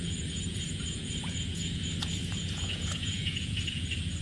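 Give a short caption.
Bare feet and hands splashing and squelching in shallow muddy water, with scattered small sloshes and sucks of mud over a steady high background buzz.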